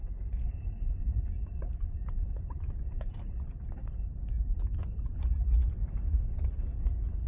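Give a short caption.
Twin outboard motors running steadily under tow load, heard as a low rumble with wind buffeting the microphone and scattered light knocks.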